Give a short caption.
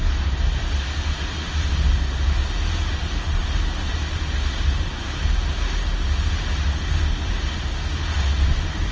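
Low, steady rumble of a boat's engine running.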